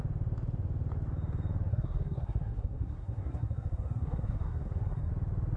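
Motor scooters running through a busy market aisle, a steady low engine rumble throughout, with background voices.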